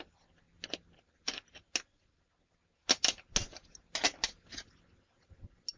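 Light metallic clicks and knocks as short pieces of steel angle and a small bearing are handled and set down on a hard work surface: a few single knocks, then a quicker run of clinks, then one more near the end.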